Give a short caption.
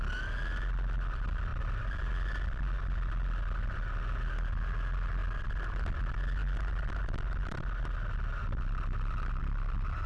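RC car's motor heard from a waterproof camera case mounted on the car.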